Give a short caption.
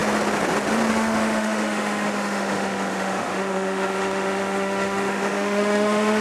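Kawasaki ZX-10R's inline-four engine running at a steady cruise, its pitch drifting gently up and down with small throttle changes, with wind rushing past the mounted camera.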